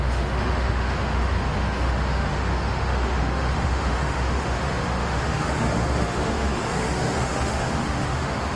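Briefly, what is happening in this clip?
Steady road traffic noise.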